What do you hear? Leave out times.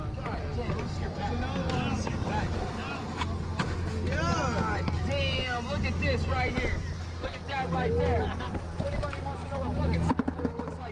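Several skaters' voices calling out and chatting in the open.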